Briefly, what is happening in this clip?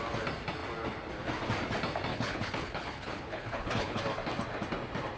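Container freight train's flat wagons rolling past at speed: a steady rush of steel wheels on rail, with repeated clacks as the wheels cross rail joints.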